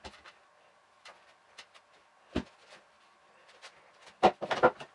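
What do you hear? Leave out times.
Sped-up (4x) clatter of a workshop glue-up: bar clamps being fitted, ratcheted and set down around a glued wooden frame, with wood knocking on the bench and plastic sheet rustling.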